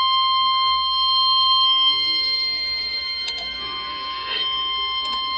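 NOAA Weather Radio warning alarm tone: a single steady 1050 Hz tone that comes on abruptly just after the start and holds unbroken. It signals that a warning broadcast, here a severe thunderstorm warning, is about to follow.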